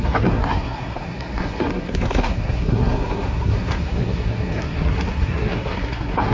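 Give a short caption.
Wind buffeting the microphone of a camera riding on a mountain bike over a dirt forest trail, with a steady rumble of tyres and frequent short knocks and rattles from the bike over bumps.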